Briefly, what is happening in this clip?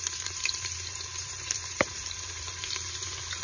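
Sliced garlic frying in hot oil in a steel pot.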